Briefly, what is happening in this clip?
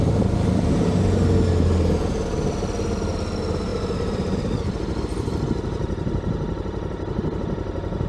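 Motorcycle engine running as the bike is ridden downhill.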